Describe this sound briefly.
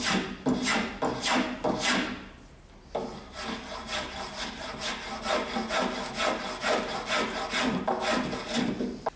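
Metal spokeshave cutting shavings from a wooden strip held in a vise, each push a rasping scrape of the blade through the wood.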